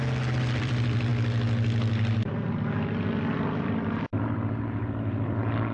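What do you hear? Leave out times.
A formation of Spitfire fighters flying overhead, their V12 piston engines and propellers making a steady, loud, multi-engine drone whose pitch falls as the formation passes over. After a sudden cut, a single Spitfire's engine is heard passing close.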